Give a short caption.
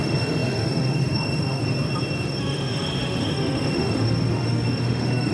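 Steady background drone with a constant high-pitched whine over a low rumble, unbroken throughout.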